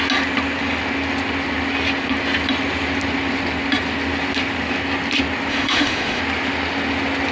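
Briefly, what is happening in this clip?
Pancit canton stir-frying in a pan.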